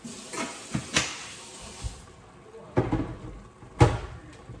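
Kitchen tap running for about two seconds as water fills a kettle, with a knock partway through. Then come two sharp knocks about a second apart.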